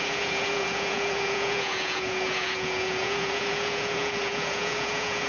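Electric motor running steadily, an even whine over a rush of air.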